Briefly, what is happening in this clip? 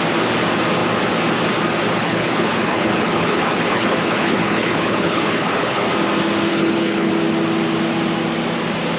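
Steady machine noise.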